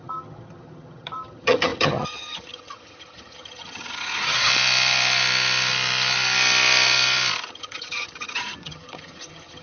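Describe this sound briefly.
Baby Lock Enterprise ten-needle embroidery machine stitching on felt in the hoop.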